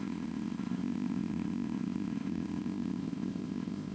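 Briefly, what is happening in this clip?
Yamaha XJR1300C's air-cooled inline-four idling through an Akrapovic slip-on silencer.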